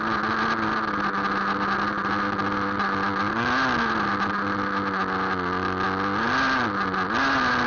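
Small two-stroke nitro engine of a Traxxas Rustler RC truck running steadily, heard from on board, with three short throttle blips that raise its pitch for a moment, about four seconds in and twice near the end.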